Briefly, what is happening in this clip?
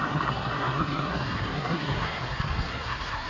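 Water pouring from a row of carved lion-head spouts into a long stone trough, a steady splashing.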